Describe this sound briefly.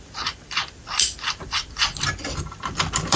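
Irregular clicks, taps and knocks of small parts and hand tools being handled on a cassette deck during repair.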